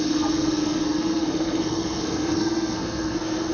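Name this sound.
heavy machinery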